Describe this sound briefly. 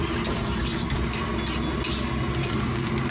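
Metal spatula scraping and clanking against a wok as a big batch of egg fried rice is stirred and tossed.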